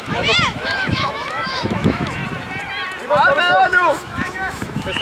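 Young players' high-pitched voices shouting and calling out on an outdoor football pitch, loudest just after the start and again about three seconds in.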